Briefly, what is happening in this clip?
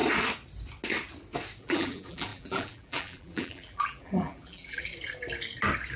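Lemon juice being strained through a fine stainless mesh sieve, dripping and trickling into a plastic bowl of juice. Irregular small splashes and clicks come from a wooden spoon pressing the pulp in the sieve.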